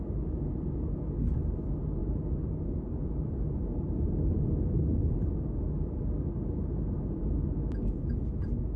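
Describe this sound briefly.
A car driving at road speed: a steady loud rumble of road and engine noise from inside the moving car.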